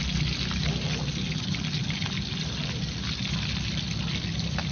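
Fish frying in oil in a metal pan over a wood fire: a steady sizzle, with a few faint clicks as the firewood under it is moved.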